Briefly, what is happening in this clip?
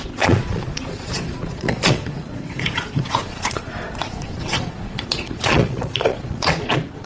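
Hands kneading and stretching a large mass of mixed slime, giving irregular wet clicks, pops and squelches.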